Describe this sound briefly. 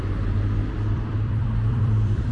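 Road traffic on a town street: motor vehicles driving by, with engine hum and tyre noise.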